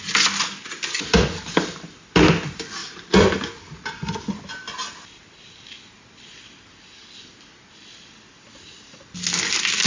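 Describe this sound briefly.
Plastic packaging film crinkling as stainless steel food containers are handled.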